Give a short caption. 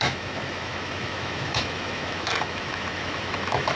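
Small metallic clicks from a hook pick and tension wrench working the pins of a MILA Evolution euro profile cylinder.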